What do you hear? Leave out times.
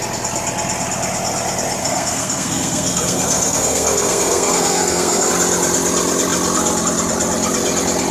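A straw thresher and the engine powering it running steadily while straw is fed in by hand.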